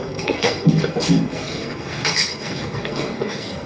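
Cutlery clinking and scraping against a steel plate during eating, several separate clinks.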